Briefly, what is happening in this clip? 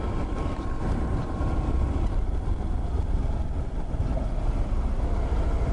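Wind noise on the microphone of a moving scooter, with road noise heavy in the low end.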